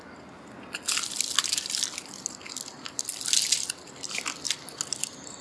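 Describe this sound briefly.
Lesser Japanese mole digging and shoving through dry leaf litter and soil.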